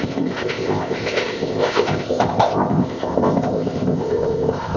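Train running: a steady rumble and rail noise from the moving train. A brief steady tone sounds about four seconds in.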